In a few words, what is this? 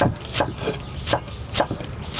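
knife chopping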